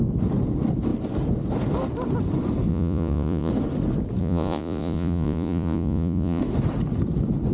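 Wind rushing over an action camera's microphone as snowboarders ride down a groomed slope, with the hiss of board edges scraping the snow coming and going every second or two.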